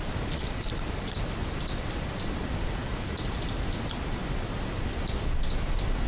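Scattered clicks of a computer mouse and keyboard, irregular and some in quick pairs, from a computer being worked in 3D modelling software, over a low steady hiss.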